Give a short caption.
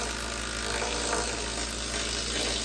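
Pneumatic needle scaler hammering rapidly against the rusty steel frame rail of a Triumph TR6 chassis, a steady fast rattle. The way the needles strike is used to tell solid steel from rust-rotted metal they would punch through.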